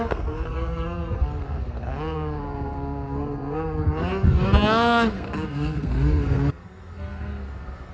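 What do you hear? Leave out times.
Mountain snowmobile engines revving in deep snow, the pitch climbing and dropping again and again.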